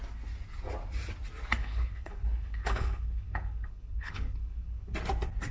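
Light clicks, taps and rubbing of a plastic key card against a hotel door's card-reader lock and door hardware, with a sharper cluster of clicks near the end, over a low steady hum.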